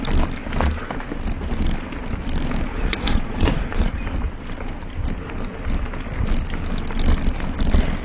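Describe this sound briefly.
Mountain bike rolling over a dirt and rooty trail: a steady low rumble of wind buffeting the microphone and tyres on dirt, with scattered sharp clicks and rattles from the bike jolting over bumps.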